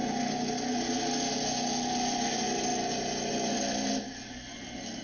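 Monster truck engine running hard at high revs during a timed run, a steady loud engine note. It drops off sharply about four seconds in.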